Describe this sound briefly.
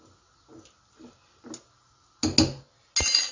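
A metal spoon tapping lightly against a clay casserole dish.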